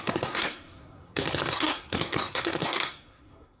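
Paintball marker firing rapid strings of shots, about 15 balls per second, fed by a Bunker Kings CTRL hopper: three short bursts, each about a second or less. The hopper keeps up with the rate of fire.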